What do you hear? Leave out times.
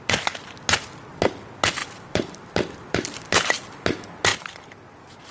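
Tungsten tip of a metal survival baton striking brick and stone.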